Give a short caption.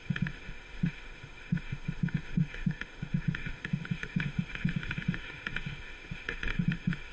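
Rockrider 520 mountain bike rattling and clattering over a rough gravel and dirt track at speed, as a dense run of irregular knocks over a low rumble.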